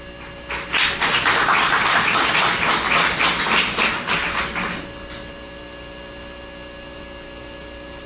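Audience applause for about four seconds, starting about a second in and dying away, over a steady mains hum from the sound system.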